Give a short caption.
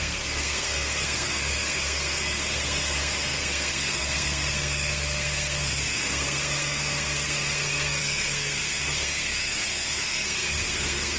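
CNC vertical machining centre milling a melamine mug mould: a steady high-pitched spindle whine and cutting noise.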